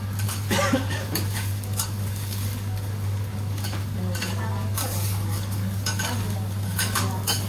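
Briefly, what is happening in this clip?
Metal spatulas clinking and scraping on a teppanyaki griddle in scattered sharp clicks, with a faint sizzle and a steady low hum underneath.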